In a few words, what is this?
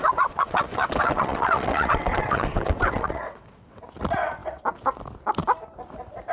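chicken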